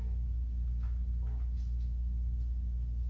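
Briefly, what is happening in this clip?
Steady low electrical hum.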